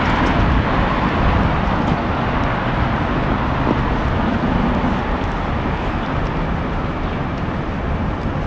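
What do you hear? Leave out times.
City street traffic.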